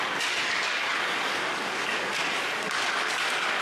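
Ice hockey play on an indoor rink: repeated hissing scrapes, like skate blades cutting into the ice, each starting suddenly, with thuds of puck or sticks.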